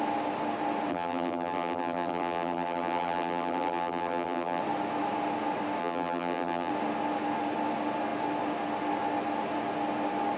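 A steady machine hum with two constant tones over an even hiss, unchanging throughout, with no knocks or crashes.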